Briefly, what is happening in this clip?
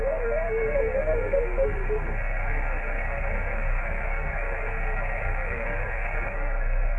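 HF ham radio receiver hissing with band static through its speaker while the tuning dial is turned on a dead 20-metre band.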